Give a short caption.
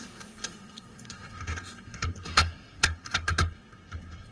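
Ratchet and socket clicking, with metal tool clinks, as a 7/8 socket works loose the coolant temperature probe on an Allis-Chalmers 5040 tractor engine.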